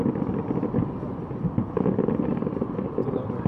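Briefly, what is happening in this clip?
Aerial fireworks display going off in a continuous barrage of overlapping bangs and crackles.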